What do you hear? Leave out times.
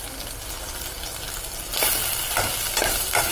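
Chopped onion, ginger-garlic paste and ground spices sizzling in hot oil in a pot.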